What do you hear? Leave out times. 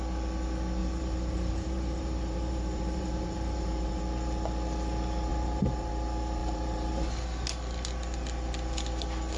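Steady electrical hum made of several constant tones.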